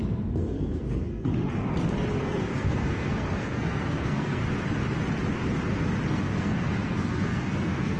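A crowd applauding in a large indoor tennis hall after a point, beginning about a second in and fading near the end, when a voice comes in. A few short knocks, like a tennis ball being struck or bounced, come before the applause.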